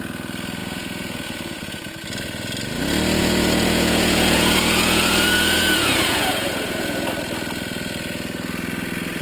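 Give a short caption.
Small Honda GX four-stroke engine on a bicycle with a pocket-bike CVT transmission, running.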